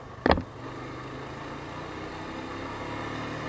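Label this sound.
ATV engine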